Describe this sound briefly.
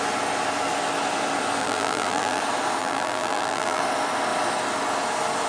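Dental suction running: a steady hiss of drawn air with a constant tone in it.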